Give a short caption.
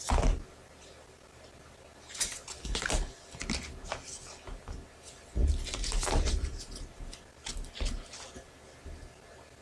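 Angel oracle cards being handled on a cloth-covered table: scattered taps, clicks and brief rustles.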